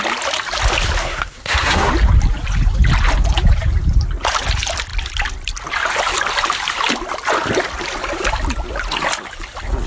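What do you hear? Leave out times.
A person splashing and dabbling in swimming-pool water, in irregular bouts of sloshing and trickling.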